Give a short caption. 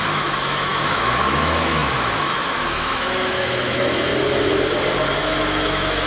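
Forklift truck's engine running.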